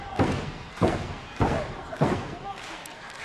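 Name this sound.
crowd clapping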